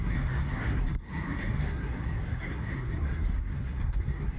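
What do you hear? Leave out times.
Skeleton sled's steel runners sliding fast down an iced track, a loud steady rush of runner scrape and wind over a microphone riding on the sled, with brief dips in level throughout.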